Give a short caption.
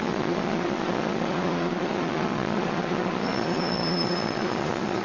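MTR M-Train electric metro train slowing to a stop at the platform.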